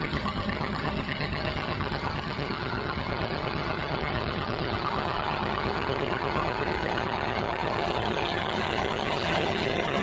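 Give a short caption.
John Deere Model A tractor's two-cylinder engine running, its exhaust popping in a steady rapid beat that grows louder as the tractor drives closer. The owner says the engine has a bad head gasket.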